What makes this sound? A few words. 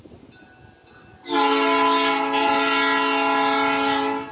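train horn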